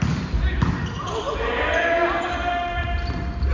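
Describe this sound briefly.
Volleyball game in a large gym: players and spectators shouting and calling out, with sharp knocks of the ball being struck and bouncing on the hardwood floor.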